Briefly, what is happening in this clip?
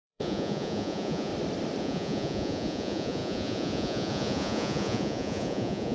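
Ocean surf breaking and washing steadily, with wind on the microphone.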